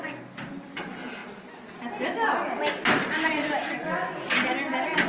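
Indistinct background talk with about five sharp metallic clacks, the wire hoops of giant-bubble wands knocking against the rim of a steel bubble table.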